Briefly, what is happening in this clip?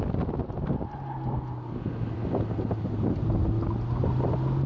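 Honda S2000's four-cylinder engine launched hard.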